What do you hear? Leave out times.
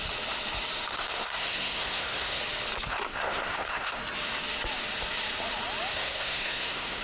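Hand-held propane torch burning with a steady faint hiss as its flame scorches oak boards, charring the grain. A few light clicks and knocks.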